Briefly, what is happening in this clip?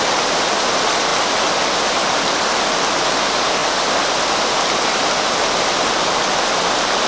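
Steady rush of river water pouring over a shallow weir or rapids.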